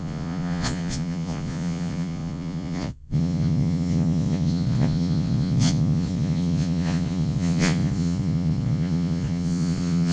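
A steady low hum with faint scattered clicks and ticks. The hum cuts out briefly about two and a half seconds in and comes back louder.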